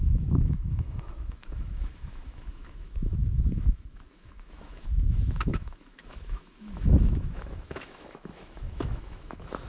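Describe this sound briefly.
Hiker's footsteps on rock and gravel.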